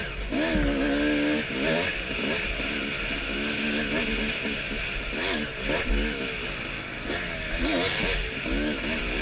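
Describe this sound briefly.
Yamaha dirt bike engine running under racing throttle, its pitch rising and falling over and over as the rider opens and closes the throttle between corners. A steady hiss runs underneath.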